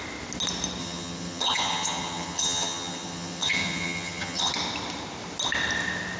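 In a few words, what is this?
clicks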